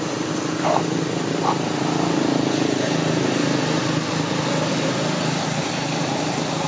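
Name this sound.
traffic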